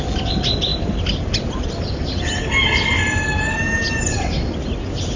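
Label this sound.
chick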